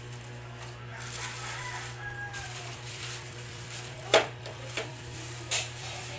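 Plastic stand-fan parts being handled in their plastic wrapping. About four seconds in there is a sharp click, then two lighter knocks and a short crinkle near the end, over a steady low hum.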